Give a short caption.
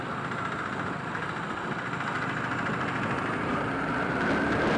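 Wind rushing over the microphone on a moving Yamaha R15 V3 sport motorcycle, with its single-cylinder engine running underneath.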